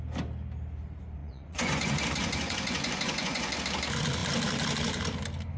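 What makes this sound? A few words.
power tool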